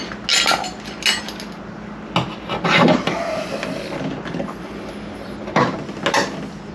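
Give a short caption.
Irregular sharp metallic taps and clinks from paintless dent repair tools working a dent spot on an aluminium car hood.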